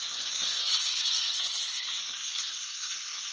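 A steady, even hiss, like a shaker or rustling, with no pitch to it.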